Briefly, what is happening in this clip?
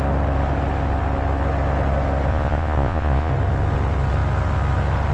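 Paramotor's backpack engine and propeller running steadily at cruise throttle in flight, heard close up as a loud, even drone.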